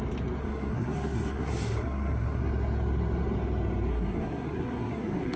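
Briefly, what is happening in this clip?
Road and engine noise inside a moving car's cabin.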